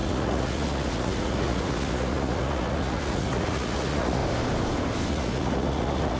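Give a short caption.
A motorboat running at speed over the water, with wind blasting steadily on the microphone and water rushing past the hull.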